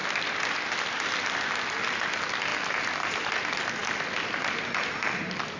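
Large arena crowd applauding, the clapping thinning out and dying down near the end.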